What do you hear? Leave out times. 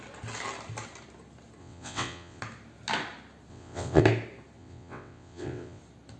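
Handling noises from a hand blender's small circuit board being worked by hand and with pliers: about a dozen short clicks, scrapes and knocks.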